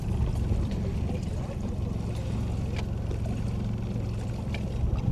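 Boat engine running steadily with a low hum, with a few light clicks and knocks from handling gear in the boat.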